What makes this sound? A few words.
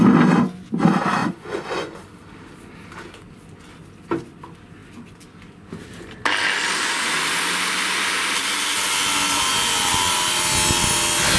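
power tool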